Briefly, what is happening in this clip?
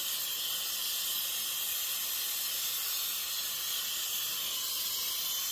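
Steady, loud hiss of gas while a copper refrigerant line is brazed onto a thermostatic expansion valve: the brazing torch flame burning, with nitrogen flowing through the pipe as a purge.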